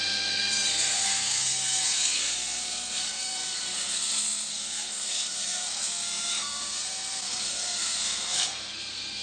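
Sliding table saw cutting through a wide jarrah slab, faint and steady, dropping away about eight seconds in as the cut finishes.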